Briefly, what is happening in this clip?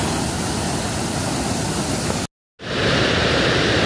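Flood-swollen waterfall: a steady, loud rush of muddy floodwater pouring over rocks.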